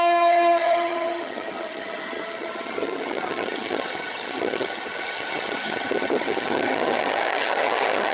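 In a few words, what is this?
train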